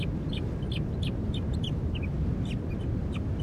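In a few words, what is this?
bird chick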